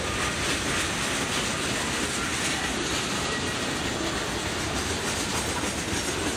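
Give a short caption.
Freight cars of a mixed freight train rolling past over a road crossing: a steady rumble and clatter of steel wheels on the rails.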